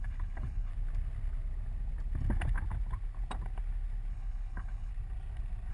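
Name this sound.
boat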